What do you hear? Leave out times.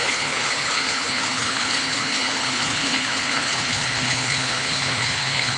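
Angle grinder with an abrasive disc grinding the steel handle of a pair of pruning shears, a steady whine over the scrape of the disc on the metal.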